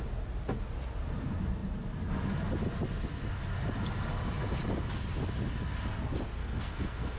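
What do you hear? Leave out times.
Sea Ray Sundancer 370 motor cruiser under way: a steady low engine rumble mixed with water rushing along the hull.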